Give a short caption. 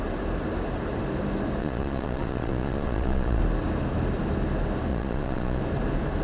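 Steady road and engine noise inside a moving car's cabin.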